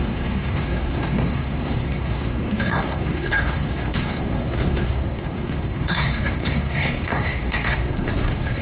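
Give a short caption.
Vegetables sizzling on a hot teppanyaki steel griddle, with the clicks and scrapes of metal spatulas on the plate.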